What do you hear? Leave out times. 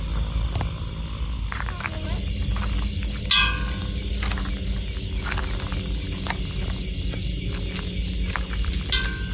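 Outdoor night ambience: a steady low rumble with faint insect chirping.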